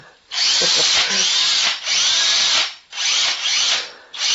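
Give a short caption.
Cordless power drill run at full speed in long bursts, its trigger let go briefly several times.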